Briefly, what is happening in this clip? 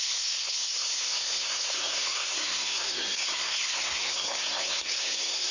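CNC plasma cutter torch hissing steadily with its arc and air jet as it cuts steel plate.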